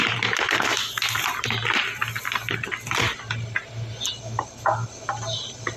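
Plastic packet of banana-fritter flour crinkling and rustling as flour is shaken out of it into a bowl of batter, a dense run of crackles lasting about three seconds. After that come a few light clicks of a metal spoon against the ceramic bowl.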